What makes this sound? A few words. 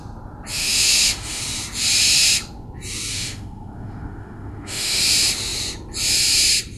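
owl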